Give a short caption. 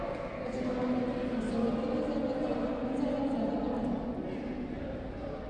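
Live sound of a futsal match in a large sports hall: thuds of the ball on the parquet floor with players' voices, echoing in the hall.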